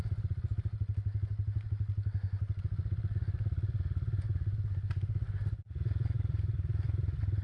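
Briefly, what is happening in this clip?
Motorcycle engine running steadily while riding a rough trail, with knocks and clatter over the ground.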